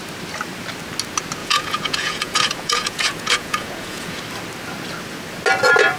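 Wood campfire crackling with scattered sharp pops. Near the end, a metal cup knocks twice in quick succession with a brief ring.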